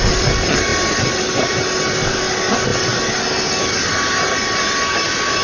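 Silvercrest cordless wet and dry handheld vacuum cleaner running steadily with a faint motor whine, its nozzle rubbing and scraping over a ribbed rubber car floor mat.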